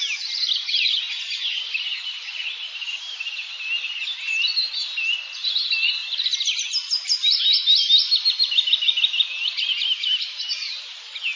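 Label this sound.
songbirds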